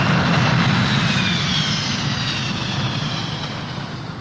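A low, steady rumble with a hiss and a few faint falling whistling tones, fading away and stopping just before the end.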